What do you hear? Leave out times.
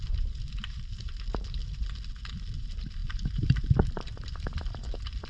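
Underwater ambience over a coral reef: a constant crackle of small sharp clicks over a low rumble of moving water, with a few louder clicks and knocks here and there.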